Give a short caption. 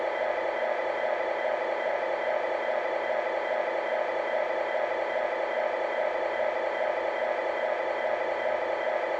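Diesel truck engine idle sound, a steady hum with little bass, typical of an RC truck's sound unit.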